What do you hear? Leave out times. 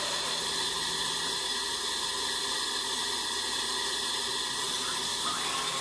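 Tsugami S20D CNC Swiss-type lathe running with its spindles and live tools spinning: a steady mechanical whine over hiss.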